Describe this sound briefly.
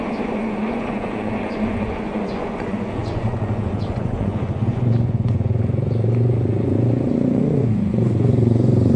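Steady hum of a motor vehicle's engine over road and wind noise.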